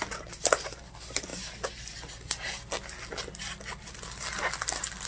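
A clear plastic bag and the paper-backed, plastic-covered diamond painting canvas crinkling and rustling as the canvas is unrolled by hand. There are scattered crackles, the sharpest about half a second in.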